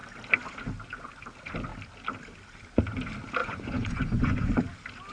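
Water splashing and lapping against a sea kayak's hull as it moves through light chop, with wind rumbling on the microphone; the splashing swells into a heavier, longer surge about three seconds in.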